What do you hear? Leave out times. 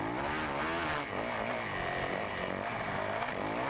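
A 2011 Yamaha YZ450F's four-stroke single-cylinder engine racing on a motocross track, heard on board; the revs rise and fall over and over as the rider accelerates, shifts and rolls off.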